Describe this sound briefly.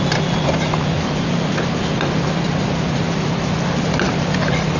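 Metal spatula clicking and scraping against a black frying pan as a paratha is pressed and pushed around while it fries, scattered sharp clicks over a steady low hum.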